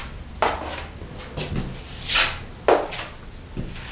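A 6-inch drywall knife spreading joint compound over a taped bevel joint: about six short scraping strokes, roughly one every half second to second.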